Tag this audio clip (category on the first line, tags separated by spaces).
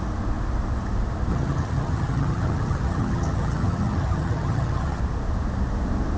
Soundscapes > Nature
soundscape alice-holt-forest field-recording raspberry-pi natural-soundscape meadow phenological-recording nature